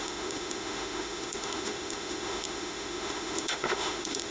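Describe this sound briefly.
Small scattered clicks and light scraping of a metal palette knife spreading glue on a stabilized cork handle scale.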